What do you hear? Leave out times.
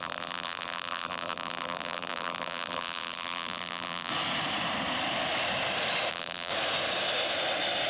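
Twin-engine Airbus A330 jet airliner on final approach.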